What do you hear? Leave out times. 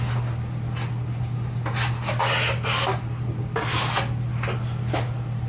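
Drywall knife scraping across the ceiling as it spreads and feathers joint compound, in a series of irregular strokes.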